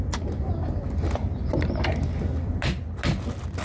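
Eating sounds: a handful of short, sharp clicks and smacks from the mouth and hands. The loudest come a little before the halfway point and twice in the last second and a half.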